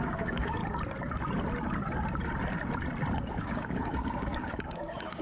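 Scuba diver's exhaled bubbles gurgling and crackling up past the underwater camera housing, with a steadier hiss coming in near the end.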